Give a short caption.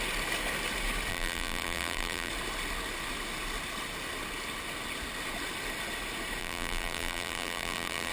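Mountain stream rushing over boulders and a small cascade, a steady sound of running water.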